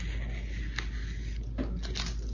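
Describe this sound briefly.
Masking tape being peeled off paper, a faint tearing and crinkling with a few soft ticks.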